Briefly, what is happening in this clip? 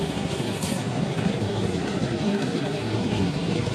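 A small engine running steadily with a fast, even low pulse.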